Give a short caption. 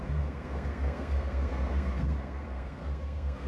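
Moscow metro train running through a tunnel, heard from inside the passenger car: a steady rumble of wheels and running gear over a deep drone.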